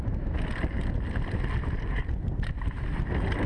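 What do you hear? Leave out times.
Downhill mountain bike descending fast on a dirt trail: steady wind rush on the camera microphone and tyre rumble, with frequent knocks and rattles from the bike over bumps.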